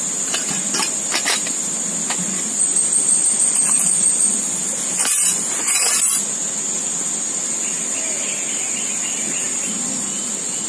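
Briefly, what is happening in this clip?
Thin steel panels of a small folding wood stove clicking and scraping as they are handled and slotted together.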